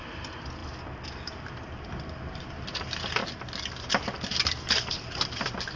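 A hook remover being worked in the mouth of a freshly caught gilthead sea bream, which is lifted off the concrete on it. Over a steady low rumble, irregular sharp clicks and taps start about three seconds in.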